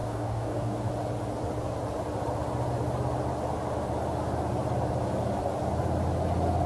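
Steady low engine-like hum with a constant background rush, its low tones shifting a little about six seconds in.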